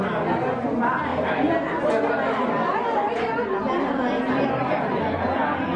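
Many people talking at once in a large hall: steady, overlapping conversations with no single voice standing out.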